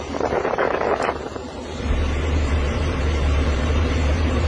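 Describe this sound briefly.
Steady low rumble of a car's engine and road noise inside the cabin of a Bentley.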